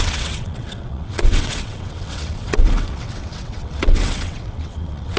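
An axe striking a piece of dense elm five times, about one blow every second and a half. Each blow is a sharp crack with a dull thud as the tough wood resists splitting.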